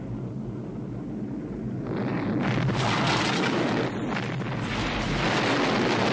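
Film soundtrack of a large explosion: a low rumble that swells about one and a half seconds in into a loud, continuing roar of blast and fire.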